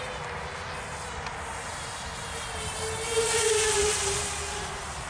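Walkera F210 racing quadcopter's motors and propellers buzzing in flight as a steady whine. About three and a half seconds in it grows louder as the quad passes close overhead, then its pitch drops slightly as it moves away.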